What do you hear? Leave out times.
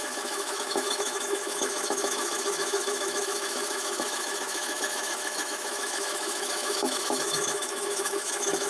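Abrasive stone on the guide rod of a toohr #2 knife sharpening system stroked back and forth along a clamped chef's knife edge: a steady, scratchy rasp of stone on steel, with a few sharp clicks scattered through.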